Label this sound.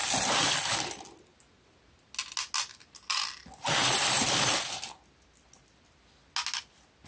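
metal charms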